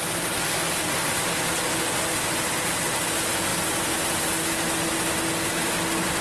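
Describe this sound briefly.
Vactor GRV-2 glycol recovery truck's vacuum system running, its Cat 3406 auxiliary diesel driving the blower while the pick-up head sucks water off wet pavement. It makes a loud, steady, even rush of air and engine noise with no breaks.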